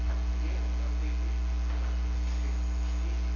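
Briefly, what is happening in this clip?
Steady electrical mains hum, with a string of higher hum tones above it, carried through the microphone and sound system, with faint room noise behind it.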